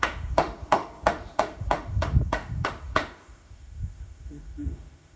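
A long wooden stirring paddle knocking on a large aluminium cooking pan, about eleven even strokes at about three a second that stop about two and a half seconds in. Crickets chirr steadily behind.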